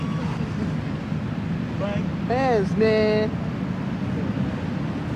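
A steady low rumble of background noise under voices. About two seconds in, a loud high-pitched voice call glides up and down, then holds briefly.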